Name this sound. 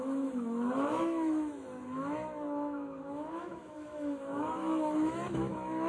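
sports car engine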